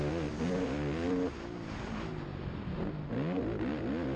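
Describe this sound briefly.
Honda TRX450R sport quad's single-cylinder four-stroke engine under way, revving up and dropping off again and again as the throttle opens and closes.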